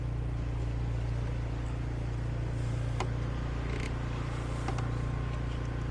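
A steady low mechanical hum at an even level, with a few faint clicks and ticks in the second half.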